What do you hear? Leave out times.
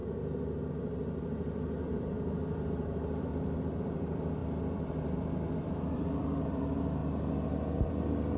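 Heavy diesel semi-truck engine labouring at low revs, steady and loud, its pitch slowly rising and falling as the truck hauls a loaded trailer over rough dirt.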